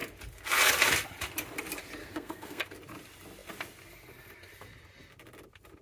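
Metal clicks and rattles of channel-lock pliers and a flexible metal-armoured cable being worked at the electrical connector of an electric water heater, trying to loosen it. A brief, louder scraping rush comes about a second in, followed by scattered sharp clicks.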